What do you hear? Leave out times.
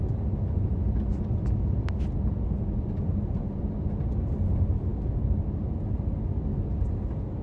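A car driving at highway speed on a paved road: a steady low rumble of tyre and engine noise, even throughout, with a few faint ticks.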